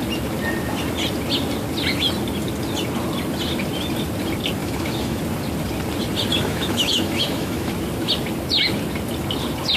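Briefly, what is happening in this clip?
Small songbirds at feeders chirping: scattered short, high chirps.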